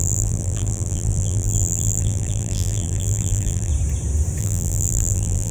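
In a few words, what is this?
insects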